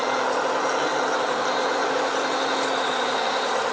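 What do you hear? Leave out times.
Radio-controlled model trucks running, their onboard sound units playing a steady diesel truck engine sound.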